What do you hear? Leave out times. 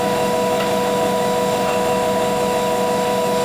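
A steady machine hum made of several held tones over a faint hiss, with a few faint scattered ticks.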